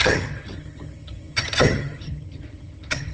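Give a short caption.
A hand-held chisel paring down into the shoulder of a softwood tenon to trim it to a pencil line.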